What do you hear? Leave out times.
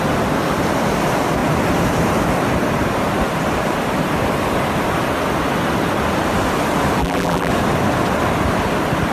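Small surf breaking and washing up over flat sand, a steady rush of water, with wind buffeting the microphone.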